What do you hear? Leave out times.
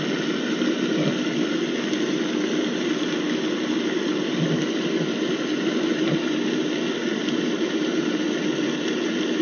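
A steady machine-like hum over a hiss, unchanging throughout.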